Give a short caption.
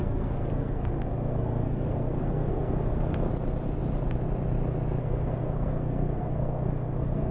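Kawasaki Versys 650 parallel-twin engine running under way on a back road, heard from on the bike. The engine note holds steady for much of the ride.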